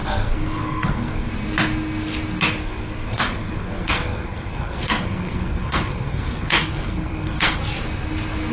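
A series of about eight sharp single clicks, under a second apart, from a computer mouse button being pressed.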